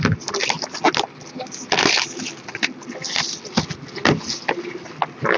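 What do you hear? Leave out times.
Plastic shrink wrap crinkling and tearing as a sealed cardboard box of trading cards is unwrapped and opened by hand. The crackles and clicks come irregularly.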